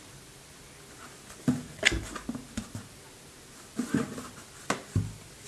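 Handling noise of an empty plastic bucket: a few light knocks and rubs as it is moved and set on a table, in small clusters about one and a half, three and a half and four and a half seconds in.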